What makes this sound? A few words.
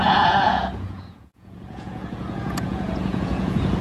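train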